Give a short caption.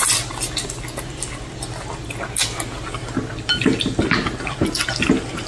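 Close-miked eating sounds.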